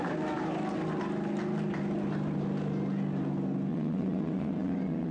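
Super Stock dirt-track race car's V8 engine running at a steady, even pitch as the car drives by, dropping away abruptly at the very end.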